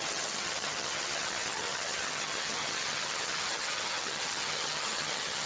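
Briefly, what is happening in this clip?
Waterfall rushing steadily, water falling down a rock face and splashing into a pool below, as an even hiss with no breaks.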